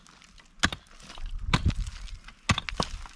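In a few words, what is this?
pickaxe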